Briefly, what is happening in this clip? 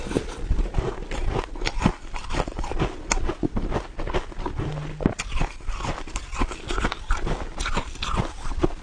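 A person biting and chewing a crumbly chunk of frozen purple ice, picked up close by a clip-on microphone: dense, rapid crackling crunches.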